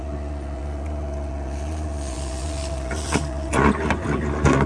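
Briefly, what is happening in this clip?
Small Sany excavator's engine running steadily.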